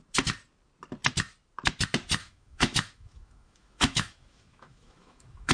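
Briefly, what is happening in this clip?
Cordless nail gun firing nails through a wooden strip into a chipboard panel.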